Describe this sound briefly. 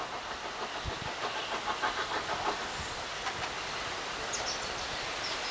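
Steam locomotive approaching slowly from a distance, heard faintly.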